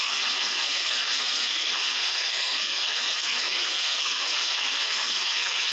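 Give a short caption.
Steady hiss of water churning in a small garden pond, even and unbroken.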